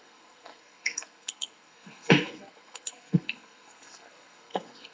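Scattered faint clicks and a few short soft knocks, the loudest thump about two seconds in, over a quiet room background.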